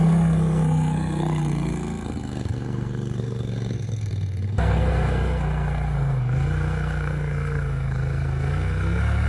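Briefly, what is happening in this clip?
Off-road dune buggy and side-by-side UTV engines running and revving up and down.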